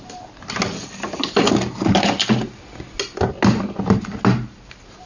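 Knocks and clicks of an analog pointer multimeter being set down on a workbench and handled, a scattered series of short hard taps.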